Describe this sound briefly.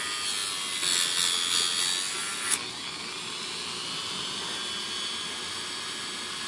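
Small handheld rotary tool running, its pitch dipping and recovering as it bears on the work.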